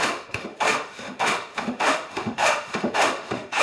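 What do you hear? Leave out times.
Wooden plow plane cutting a groove along the edge of a board in quick, short, repeated strokes, each a brief scrape of the iron lifting a shaving.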